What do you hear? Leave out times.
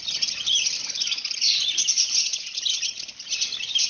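A flock of budgerigars chattering: many high, short chirps overlapping in a dense, unbroken chorus.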